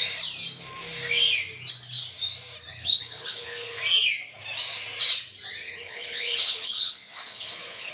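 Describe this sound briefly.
Birds calling nonstop in a rapid stream of short, high-pitched chirps and squawks, from the black-capped lories and their chick.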